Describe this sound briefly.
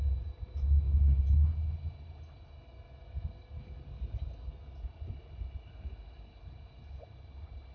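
Hong Kong Light Rail Phase 1 tram car running on its track, heard from inside.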